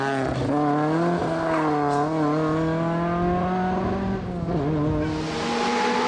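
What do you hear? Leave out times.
Ford Escort Mk2 historic rally car's engine revving hard through a bend, its pitch dipping and climbing again several times with the gear changes as it passes and pulls away.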